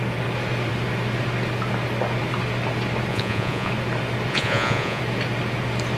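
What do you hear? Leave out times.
Drinking a protein shake from a plastic shaker bottle: wet sipping and swallowing sounds with a few short clicks, over a steady low hum.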